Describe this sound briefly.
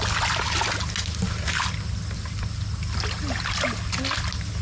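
Water splashing and sloshing in irregular strokes as a person wades through shin-deep muddy water, over a steady low rumble.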